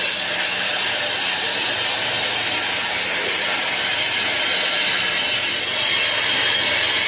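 CNC plasma cutter's torch cutting through 6 mm steel plate: the plasma arc gives a steady, even hiss with a faint low hum beneath it as it cuts out a round hole.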